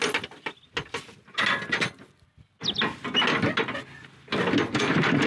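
Steel bars of a homemade mower-attachment frame clanking and rattling as they are worked into their mounting holes, in four bursts with short pauses between.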